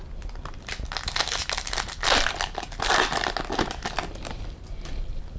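Foil wrapper of an Upper Deck hockey card pack crinkling and tearing as it is opened by hand, with two louder crackles about halfway through.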